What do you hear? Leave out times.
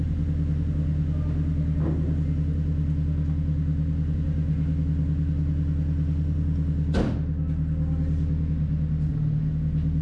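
Car engine idling steadily close by, its note shifting a few times.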